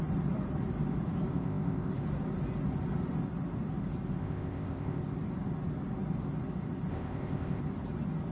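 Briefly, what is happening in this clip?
Steady deep roar of airliner cabin noise in cruise flight, jet engines and rushing airflow heard from inside the cabin.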